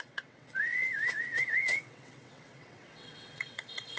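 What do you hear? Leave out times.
A person whistling.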